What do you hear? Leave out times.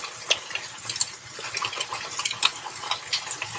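Seasoning shaken and ground over a skillet of ground pork: light scattered ticks from a salt shaker.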